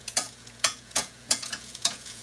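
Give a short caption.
Glass noodles, napa cabbage and bean sprouts sizzling in a stainless steel skillet, tossed with two utensils that scrape and clack against the pan in quick, irregular strokes.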